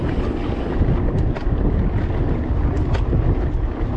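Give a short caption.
Wind buffeting a GoPro's microphone on a bicycle ridden at speed, over the steady rush of tyres on a gravel road, with a few small clicks and rattles.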